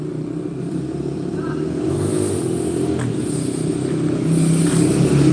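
An engine running with a low, steady hum that grows gradually louder.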